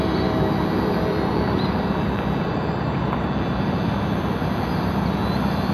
CLUI Houston yard and shoreline with industrial EMF buzz
TX, USA